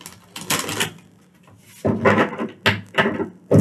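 Tarot cards being shuffled by hand: quick papery clicks and slides, a short pause about one and a half seconds in, then a denser run of shuffling.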